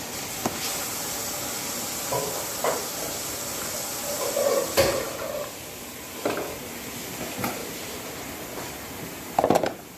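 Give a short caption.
Liver frying in a pan with a steady sizzling hiss, over scattered clinks and knocks of dishes and utensils being handled.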